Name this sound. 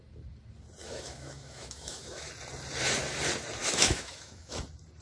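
footsteps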